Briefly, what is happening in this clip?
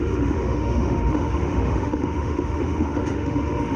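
Triumph Tiger Explorer XRx motorcycle's three-cylinder engine running under way, with steady wind and road rush.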